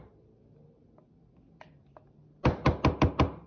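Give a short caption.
A spoon rapped against the rim of a cooking vessel, knocking off food.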